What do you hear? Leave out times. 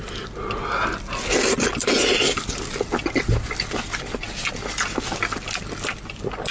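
Close-miked eating of a braised goat head: wet sucking, slurping, smacking and chewing as meat is pulled off the bone and eaten, in irregular bursts.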